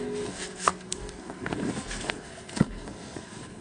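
A large hardcover textbook being closed and handled together with a paper notebook: a few short dull knocks, about a second in and again near three seconds, with light paper rustling between.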